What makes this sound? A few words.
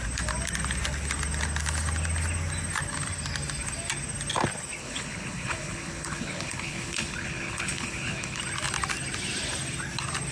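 film camera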